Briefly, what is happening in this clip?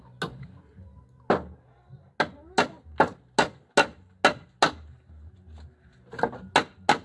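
Rhythmic knocking.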